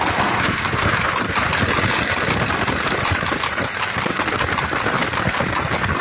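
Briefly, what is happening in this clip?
Motorcycle engines running steadily as they ride along at road speed.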